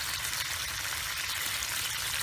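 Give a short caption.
Saucy mixture sizzling in a wok over a fire, a steady hiss over a low rumble.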